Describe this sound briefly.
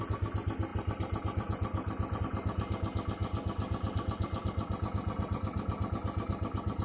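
Royal Enfield Classic 500's air-cooled single-cylinder engine idling in neutral with a steady, even thumping beat. The engine is warmed up to operating temperature.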